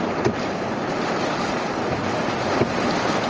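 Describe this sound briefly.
Heavy thunderstorm rain driven by wind, heard from inside a vehicle: a steady loud rushing hiss with many scattered sharp taps of drops striking the glass and body.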